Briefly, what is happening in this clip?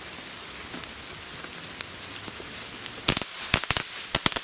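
2,000-shot firecracker mat going off. A steady fuse hiss comes first.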